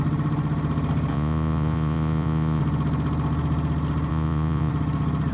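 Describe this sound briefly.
Husqvarna Viking Platinum 755 Royal Edition sewing machine running at a steady speed under foot-pedal control, stitching through a placemat with an even, rapid needle rhythm.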